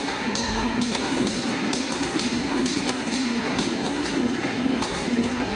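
Railway engine-house workshop noise: irregular sharp metallic taps and clinks, about two or three a second, over a steady machine hum.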